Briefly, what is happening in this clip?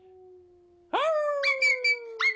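Toy Fox Terrier puppy howling, its short wavering howls breaking into yips, with a person howling along in long, lower held notes.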